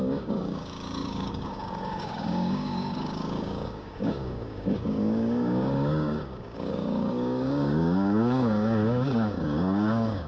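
Enduro dirt-bike engine revving up and down as the rider works the throttle climbing a loose, leaf-covered trail. The pitch wavers quickly in the last few seconds, then falls off just before the end.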